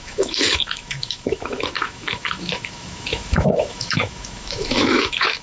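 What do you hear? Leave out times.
Biting and chewing soft, juicy ripe mango flesh: mouth sounds of wet clicks and smacks coming in irregular bursts.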